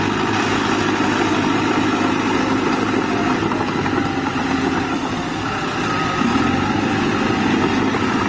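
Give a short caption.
A crawler bulldozer's diesel engine running steadily while it works.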